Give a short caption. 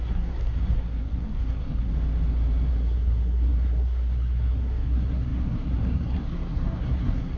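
1969 Reliant Regal three-wheeler running on the road, heard from inside the car: a steady low engine drone with road rumble that swells a couple of times.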